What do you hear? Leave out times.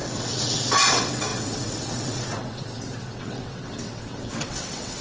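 Dishes and metal utensils clattering, with several sharp knocks.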